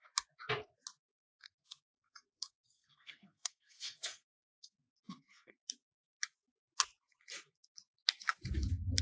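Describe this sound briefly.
Scattered small clicks and taps.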